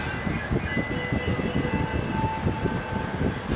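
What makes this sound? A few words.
rumble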